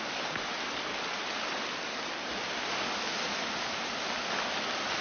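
Sea surf on a rocky shore: low waves washing in, a steady even hiss.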